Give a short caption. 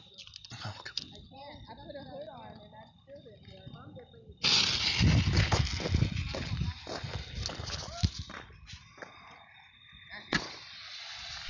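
A few clicks as a lighter fuse is lit.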